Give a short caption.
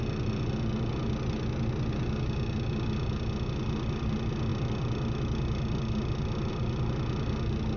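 An engine idling steadily: a constant low rumble with a steady hum above it that does not change.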